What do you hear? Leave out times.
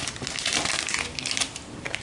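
Small plastic sauce sachets crinkling as they are handled, in a string of short crackly bursts.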